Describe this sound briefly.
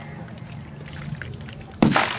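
Wet red dirt and sand-cement lumps crumbled by hand into a basin of muddy water: sloshing and trickling.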